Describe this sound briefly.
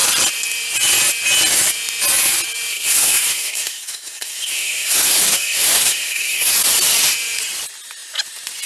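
Bowl gouge cutting a spinning sugar pine bowl blank on a wood lathe: irregular scraping, shearing cuts that come and go over a faint steady machine whine.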